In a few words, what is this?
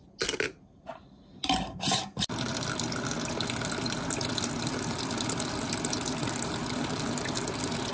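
water pouring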